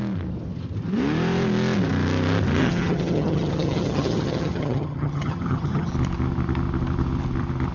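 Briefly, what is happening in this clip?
Off-road trophy truck's engine revving up and down in rising and falling swoops.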